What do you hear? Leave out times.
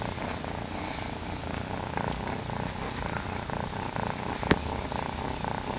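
Kitten purring faintly and steadily, with a few sharp clicks.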